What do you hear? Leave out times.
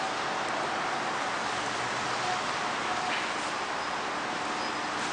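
Steady hiss of background room noise.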